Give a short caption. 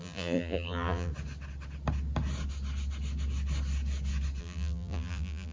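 Oil pastel rubbed back and forth across paper in faint, quick scratchy strokes.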